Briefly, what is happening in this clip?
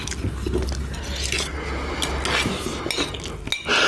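Metal spoon and fork clinking and scraping against ceramic plates during eating, a scattered series of short sharp clinks.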